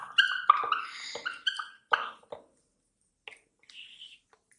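Whiteboard marker squeaking against the board while a word is written: a quick run of short squeaky strokes for about two and a half seconds, then a few faint scratches.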